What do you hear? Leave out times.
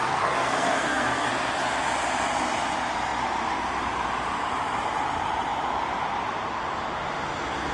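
Embraer 190 jet airliner's twin turbofan engines running at taxi power as it rolls onto the runway, a steady engine noise. It grows louder.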